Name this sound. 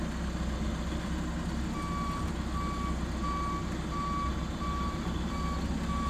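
back-up alarm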